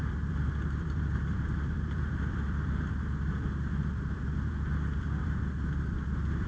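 Vehicle engine running at a steady idle, a low, even hum with no change in pitch or level.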